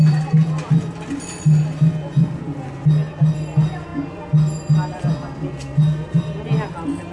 Soundscapes > Urban
Loud India (Baby don't cry)
Sound recorded in India where I explore the loudness produced by human activity, machines and environments in relation with society, religion and traditional culture.